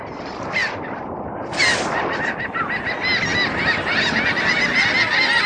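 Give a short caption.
A flock of seagulls calling over a steady wash of sea and harbour noise, as a port ambience.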